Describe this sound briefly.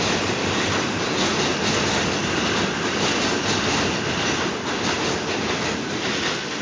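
R160A subway train running along the elevated steel structure, its wheels clattering over the rail joints.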